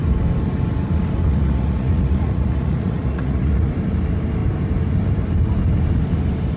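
Steady low rumble inside the cabin of an airliner taxiing after landing, its engines at idle, with a faint steady hum over it.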